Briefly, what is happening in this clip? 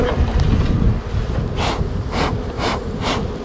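Honeybees humming steadily around an open hive.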